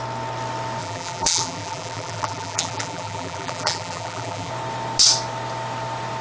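Sharp plastic clicks and snaps from a phone's belt-clip holster being handled, four in all, the loudest about a second in and again near the end. A faint steady hum runs underneath.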